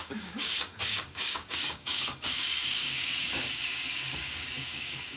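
Water at a stainless-steel kitchen sink: about three short splashy bursts a second for roughly three seconds, then the tap running in a steady hiss as hands are rinsed under it.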